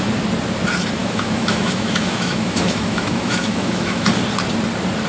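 Light, unevenly spaced clicks as a cardboard tube is cut and bent by hand into a small-animal toy, over a steady low hum.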